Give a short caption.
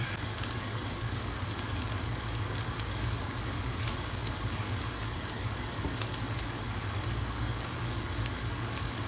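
Steady low hum and hiss of kitchen equipment around a hot dorayaki griddle, with faint light clicks.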